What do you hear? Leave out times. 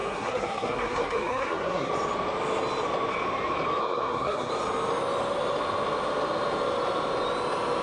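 Whine of a radio-controlled model excavator's hydraulic pump and electric motors: a steady pair of tones that drift slowly up and down in pitch over a hiss of mechanical noise.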